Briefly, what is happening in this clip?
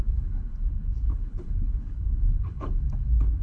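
Scattered light clicks and short scrapes of a small screwdriver and gloved fingers working plastic standoffs into place around a scooter's controller board, over a low steady hum.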